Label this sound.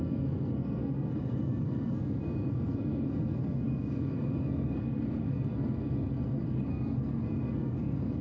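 jet engine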